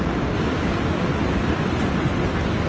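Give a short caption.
Steady rushing of a fast-flowing flooded river, an even noise with no breaks.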